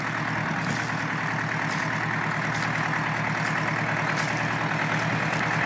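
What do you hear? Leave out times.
Massey Ferguson tractor's four-cylinder engine running steadily under load as it pulls a two-furrow plough through sod.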